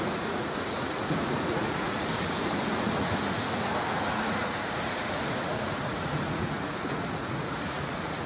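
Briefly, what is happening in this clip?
Heavy downpour: a steady, even rush of rain.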